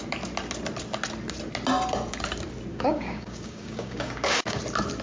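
A utensil stirring eggs in a stainless steel mixing bowl, with quick repeated clinks against the metal. A short louder burst of noise comes near the end.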